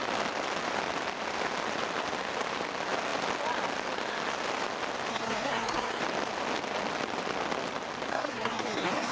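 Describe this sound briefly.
Rain falling steadily on a tent's fabric flysheet, heard from inside the tent.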